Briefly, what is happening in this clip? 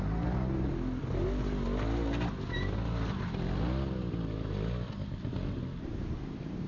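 Trials motorcycle engine running, its revs rising and falling in quick blips as the bike is ridden through a section.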